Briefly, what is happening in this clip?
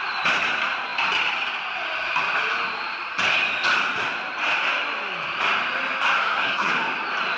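A pack of radio-controlled streetstock racing cars running laps, their motors making a steady high whine. Repeated sharp knocks, about nine in all, come through over it as the cars bump one another and the trackside barrier.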